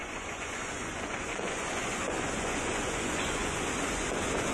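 A large ship's propeller, half out of the water, churning muddy river water into a heavy wash: dense splashing with sharp crackles that grows steadily louder.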